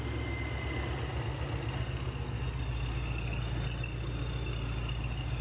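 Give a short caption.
The 5.0 Coyote V8 of a 2019 Mustang is idling steadily on its newly fitted Vortech V3 centrifugal supercharger, in one of its first runs on the new tune.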